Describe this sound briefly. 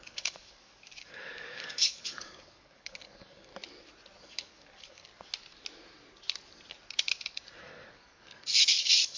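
Small screwdriver working a screw on a toy robot's plastic battery cover: irregular clicks and short scratches of metal on plastic.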